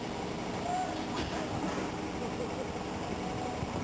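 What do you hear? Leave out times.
Diesel engine of a mobile crane running steadily while it holds a heavy load on the hook.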